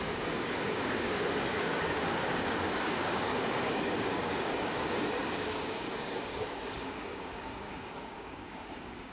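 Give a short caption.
Loaded intermodal freight train passing close by: container and swap-body wagons rolling over the rails with a loud, steady rumble and wheel noise.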